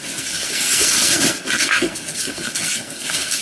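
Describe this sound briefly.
Irregular knocks, thumps and rustling of someone moving about inside a camper trailer, handling cushions and bedding.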